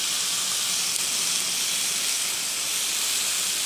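Pork chops sizzling steadily on a hot Blackstone flat-top griddle, an even high hiss, with a faint low hum underneath.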